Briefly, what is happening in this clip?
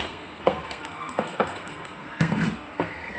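Close-up eating sounds of a person eating panta bhat (watery rice) by hand from a steel plate: sipping and slurping the rice water, with lip smacks and chewing clicks coming thick and fast.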